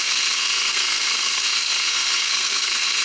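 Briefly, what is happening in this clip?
Manual metal lathe running under automatic carriage feed while cutting a steel taper: a steady, even machine noise that does not change.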